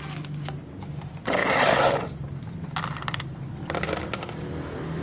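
Clear plastic food tubs and dry cat kibble being handled: a loud rustling clatter about one and a half seconds in, then a few sharp clicks.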